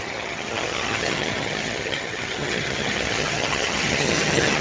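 Small waves on loch water lapping and washing, with wind blowing across the microphone: a steady wash of noise that swells a little near the end.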